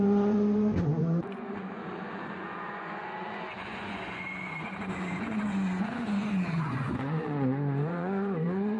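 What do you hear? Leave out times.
Škoda Fabia rally car's turbocharged 1.6-litre four-cylinder engine revving hard, pitch climbing and dropping again and again through gear changes and lifts, with tyres squealing through the hairpins. The sound comes in several passes joined by abrupt cuts.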